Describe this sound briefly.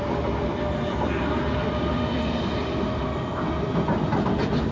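Kawasaki C151 metro train running on the line.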